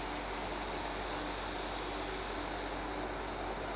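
Steady background noise: an even hiss with a constant low hum underneath, and no distinct events.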